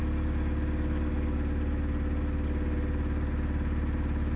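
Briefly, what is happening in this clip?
Narrowboat's diesel engine running steadily under way.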